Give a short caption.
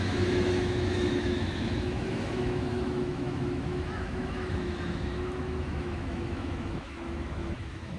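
City road traffic.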